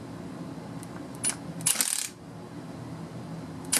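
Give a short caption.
Milwaukee M18 Fuel 2763-20 cordless impact wrench hammering in short trigger bursts on a two-jaw puller's forcing screw, pulling a tack-welded wheel bearing race off the hub.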